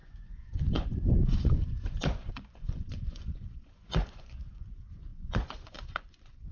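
Axe chopping branches of firewood on the ground: about five sharp strikes into wood, spaced a second or two apart, with crunching and rustling of wood and gravel between them.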